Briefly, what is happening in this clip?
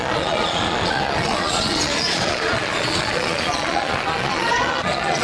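Live game sound of a basketball game in a gym: the ball bouncing on the hardwood court amid players and spectators talking and calling out, all echoing in the large hall.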